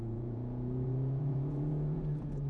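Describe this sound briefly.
Honda Civic Type R's turbocharged four-cylinder engine heard from inside the cabin while driving.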